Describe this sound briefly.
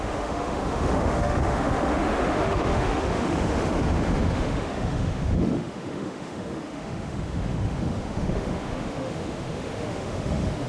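Sea waves breaking and washing up a sandy beach, a steady surf that swells and eases with each wave.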